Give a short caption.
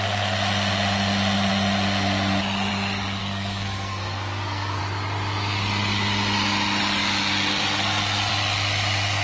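Harbor Freight corded electric polisher running steadily, spinning a foam pad across car paint.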